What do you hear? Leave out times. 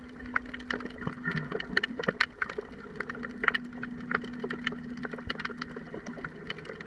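Underwater sound picked up by a camera in shallow sea water: dense, irregular crackling and sharp clicks.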